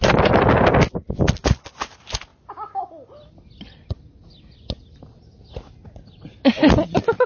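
Soccer ball kicks and knocks, with a dense loud clatter about half a second in. About six and a half seconds in comes a loud knock as the filming phone is struck and falls, then a person's voice in quick repeated cries.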